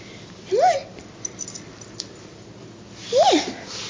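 A dog whining twice, two short cries about two and a half seconds apart, each rising then falling in pitch.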